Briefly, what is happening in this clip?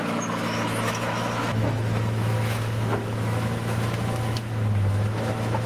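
Caterpillar crawler bulldozer's diesel engine running steadily under load.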